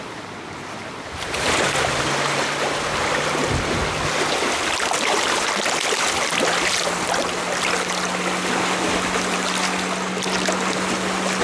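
Water sloshing and splashing as a zander thrashes at the surface beside a boat, with a cluster of sharp splashes about halfway through. A steady low hum runs underneath.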